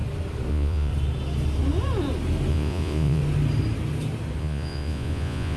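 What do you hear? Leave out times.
Low, steady rumble of a motor vehicle engine running nearby.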